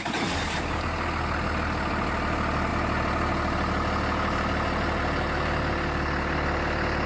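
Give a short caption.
Cold start of a 2019 IC CE school bus's Cummins ISB six-cylinder diesel.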